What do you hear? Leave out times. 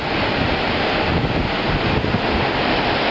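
Strong wind blowing across the microphone over a rough, whitecapped sea: a steady rushing noise of wind and waves.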